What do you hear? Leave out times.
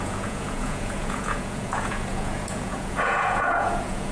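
Reheated milk poured from an aluminium pot into a ceramic mug, mostly faint.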